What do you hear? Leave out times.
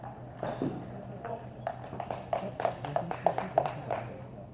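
Ping-pong ball clicking off paddles and the table in irregular rally strokes.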